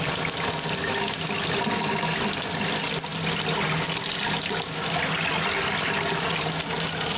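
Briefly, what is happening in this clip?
Kitchen tap running steadily into a stainless steel sink.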